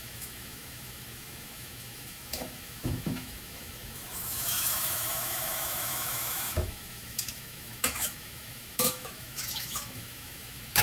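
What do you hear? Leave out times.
Kitchen work: scattered knocks and clinks of dishes and utensils.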